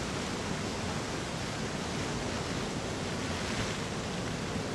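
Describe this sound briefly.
Heavy typhoon surf breaking on a rocky coast, with storm wind.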